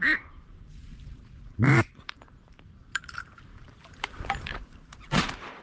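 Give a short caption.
Mallard duck call blown close by: a quick run of about eight quacks, the first five loud and the last three softer.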